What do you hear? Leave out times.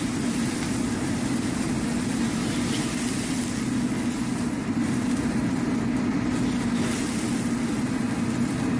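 Commercial gas wok burner running with a steady low roar, with water running from the range tap.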